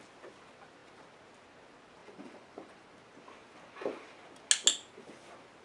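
A dog-training clicker pressed once, giving a sharp double click near the end, marking a behaviour the dog has just offered for a treat. A few faint soft sounds come before it.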